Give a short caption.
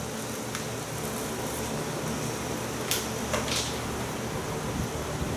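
Steady hum and hiss of room noise, like a fan or air conditioner.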